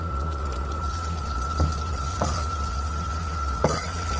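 Chorizo sizzling in a hot frying pan, a steady hiss over a constant low hum and a thin high whine. A few light knocks, the last near the end as a knife scrapes chicken off a cutting board into the pan.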